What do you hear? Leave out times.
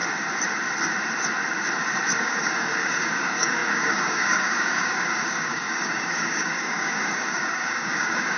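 A sustained mechanical squeal over a steady noise.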